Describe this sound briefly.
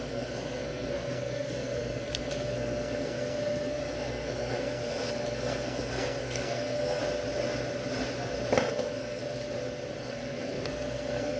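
A steady machine hum with one steady tone, under faint scrapes and clicks of a knife cutting meat away from beef rib bones.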